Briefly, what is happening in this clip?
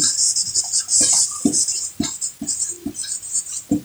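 Someone writing by hand, faint scratchy strokes with many light taps as the characters are formed.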